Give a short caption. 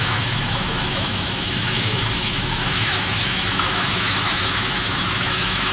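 Water spraying steadily from a hand-held hose nozzle onto a dog's wet, soapy coat, rinsing out the shampoo; an even hiss of running water.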